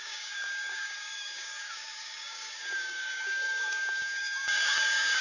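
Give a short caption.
A few faint metal clicks and clinks as the panels of a wire pet playpen are handled and set up, over a faint, steady high-pitched whine.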